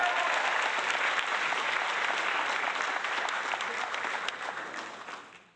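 Crowd applause: dense, fast clapping with a few voices in it, fading out near the end.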